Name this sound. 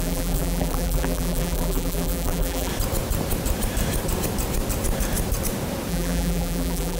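scissors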